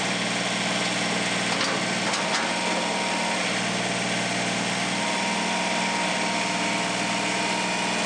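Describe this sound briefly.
Kubota compact tractor's diesel engine running at a steady speed while its front loader lifts the blade.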